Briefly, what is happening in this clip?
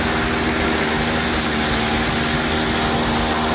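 Kyoritsu AZ850 spider mower's small petrol engine running steadily.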